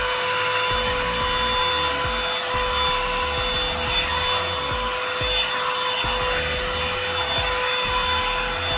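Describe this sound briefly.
Revlon blow dryer brush running, a steady motor whine over a rush of air.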